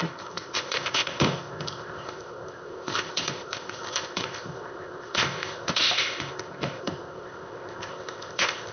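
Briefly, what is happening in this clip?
Freezer frost and ice cracking and clicking in irregular sharp snaps as fingers break it and peel it off the ribbed plastic floor of a freezer compartment, over a steady hum.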